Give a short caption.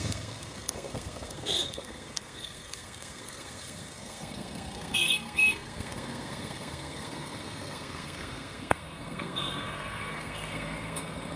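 Street traffic heard from a moving car: steady road and engine noise.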